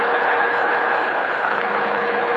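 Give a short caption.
CB radio receiver on channel 28 hissing with static.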